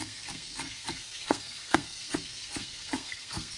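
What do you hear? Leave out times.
Chef's knife chopping onion on a plastic cutting board.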